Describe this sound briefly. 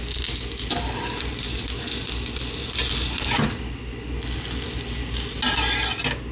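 Eggs sizzling on a hot griddle pan, with a slotted metal spatula scraping and clicking against the pan's surface now and then.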